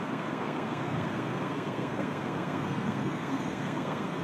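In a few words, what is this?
fire truck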